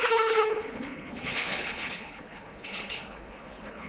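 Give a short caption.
Rebar threading machine with a die-head chaser cutting a thread on a TMT bar, giving a loud, high-pitched squeal that slides slowly down in pitch.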